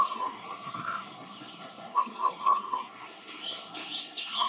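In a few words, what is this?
cuckoo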